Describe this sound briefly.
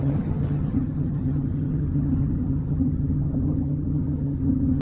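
Low rumbling drone with a steady low hum, an ambient sound-design bed of the kind used in horror trailers.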